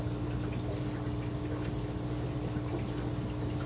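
A steady low hum with faint, scattered light ticks over it.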